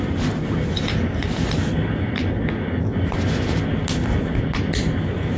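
Sharp plastic clicks and scrapes, about a dozen, as a plastic airplane model is forced onto the peg of its display stand, the loudest click a little before the end.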